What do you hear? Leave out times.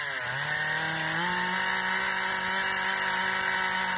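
Two-stroke chainsaw running at high revs while carving a block of wood, its engine note dipping and climbing back several times as the chain bites in and the throttle is eased.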